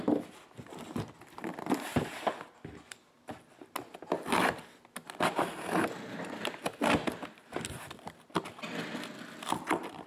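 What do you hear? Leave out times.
A cardboard shipping case being opened by hand: irregular tearing, scraping and rustling of cardboard, packing tape and shrink-wrap, with sharp clicks and knocks as boxes are pulled out of it.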